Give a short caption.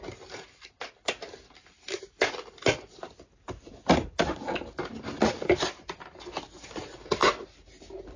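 A small perfume box being handled and opened by hand: irregular scraping and rustling of packaging, with a few sharp taps or clicks.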